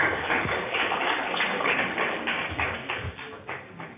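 Audience applauding: a short burst of scattered clapping that starts abruptly and dies away near the end.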